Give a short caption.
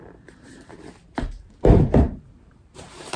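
Packaging being handled.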